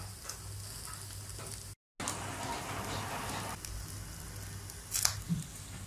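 Meat skewers sizzling faintly on the wire rack of an electric grill, a steady hiss broken by two brief dropouts. There is a single sharp click about five seconds in.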